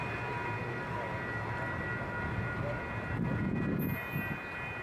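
Amtrak Siemens Venture passenger cars rolling past with a steady rumble. There is a brief louder rush about three and a half seconds in as the last car goes by.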